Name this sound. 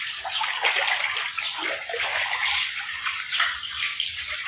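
fish splashing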